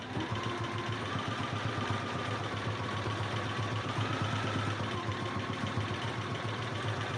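Domestic sewing machine running steadily at speed during free-motion quilting, a smooth motor hum with the needle stitching continuously. Its motor tone rises a little about half a second in and drops slightly around four and a half seconds in as the stitching speed changes.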